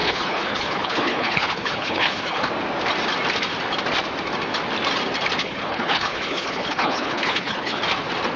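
Automatic chain bending/forming and butt welding machine running: a steady, dense clatter of many quick metal knocks.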